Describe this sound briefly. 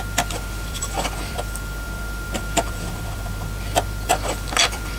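Scattered light taps and clicks of a mechanical pencil and a small wooden dovetail template knocking against the workpiece and bench as they are handled for marking out. About a dozen irregular taps.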